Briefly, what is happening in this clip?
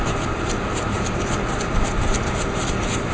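Flat paintbrush stroking acrylic paint onto stretched canvas.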